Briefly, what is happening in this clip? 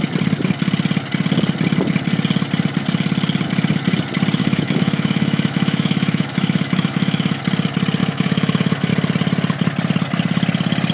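Stuart Turner two-stroke stationary engine driving its 50-volt DC generator, running steadily with a rapid, even firing beat while lighting a board of bulbs.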